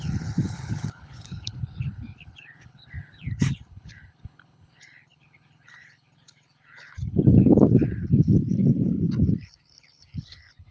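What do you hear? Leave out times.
Small birds chirping repeatedly in the background.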